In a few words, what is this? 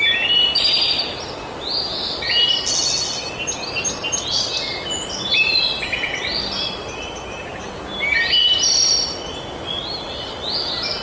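bird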